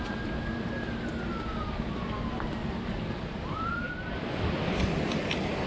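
A distant siren wailing: one thin tone rises, holds, slowly falls, then rises again about three and a half seconds in. Wind noise on the microphone runs underneath.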